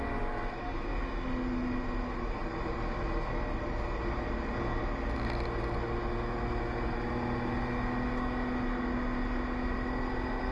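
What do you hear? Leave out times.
Spec E36 BMW race car's straight-six engine running hard at race pace, its pitch climbing through the gears and dropping back off in repeated swings. A steady high whine runs over the engine note.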